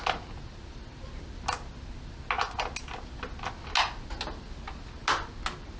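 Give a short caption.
Socket ratchet on a long extension clicking in short, irregular runs while valve cover nuts are run down and tightened by hand.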